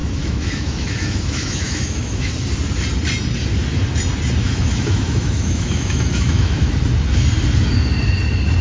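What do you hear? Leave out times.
Double-stack container well cars of a freight train rolling past: a steady rumble of steel wheels on rail.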